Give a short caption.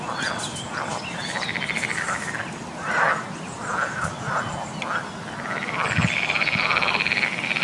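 A chorus of frogs croaking: many short, quick croaks overlapping one another.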